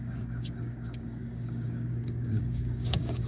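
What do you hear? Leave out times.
Light clicks and scrapes of a replacement brush block being handled and fitted into the alternator end housing of an Onan generator.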